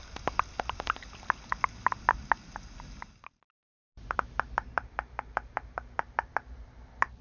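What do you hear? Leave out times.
Rapid close-up ASMR mouth sounds.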